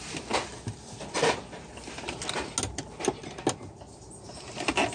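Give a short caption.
Scattered clicks and knocks of metal being handled in a car's exposed gear shifter mechanism, which is broken and jammed.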